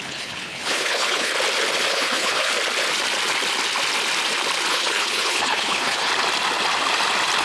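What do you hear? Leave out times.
Water gushing steadily out of an open pipe outlet and splashing into a shallow pool.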